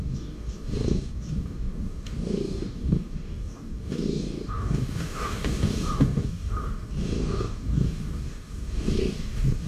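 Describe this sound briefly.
Cat purring close up while being stroked on a lap.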